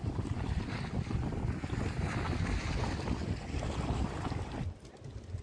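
Wind buffeting the microphone over the steady wash of sea waves breaking on the shore rocks. About four and a half seconds in it cuts off to a much quieter background.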